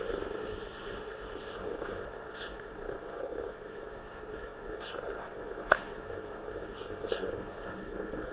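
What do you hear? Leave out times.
A breeding chorus of common frogs: many soft, low, purring croaks overlapping without a break from several males in the pond. A couple of short sharp clicks cut in.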